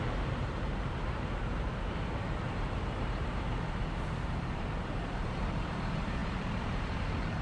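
Claas Arion 660's 6.8-litre six-cylinder diesel engine idling steadily, close up.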